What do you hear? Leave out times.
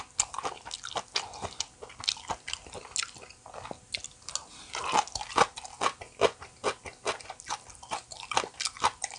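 Close-miked chewing and crunching of a mouthful of spicy bibimbap: a dense, continuous run of crisp, wet mouth clicks.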